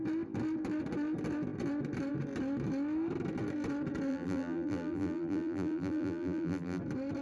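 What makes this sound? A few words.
car engine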